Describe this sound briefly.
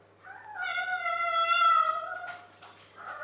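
Cavalier King Charles spaniel howling, its owner's "singing".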